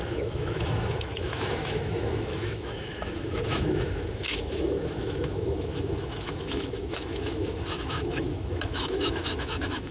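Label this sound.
cricket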